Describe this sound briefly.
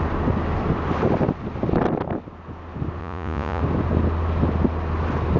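Car driving along a street, heard from inside: a steady low drone of engine and tyres.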